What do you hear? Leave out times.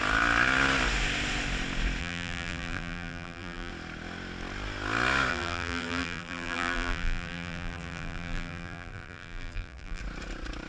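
Dirt bike engine revving hard, its pitch climbing and dropping again and again as the rider accelerates and backs off. A few sharp knocks and clatters come from the bike over the rough ground.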